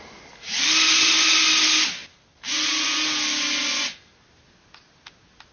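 JJRC H36 micro quadcopter's four tiny motors and ducted propellers whirring up twice, each run lasting about a second and a half, the second a little quieter. The drone is running on a low battery.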